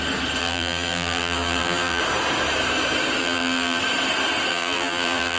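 Tineco cordless wet-dry vacuum running steadily with a constant whine as its floor head is pushed over a tiled floor.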